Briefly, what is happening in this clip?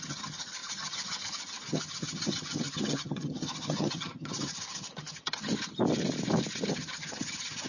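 Mahogany strip being sanded by hand with sandpaper on a block.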